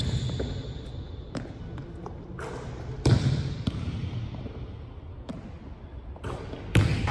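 Basketball bouncing on a hardwood gym floor: about half a dozen separate bounces spread over several seconds, with a louder one about three seconds in and another near the end, echoing in an empty gym.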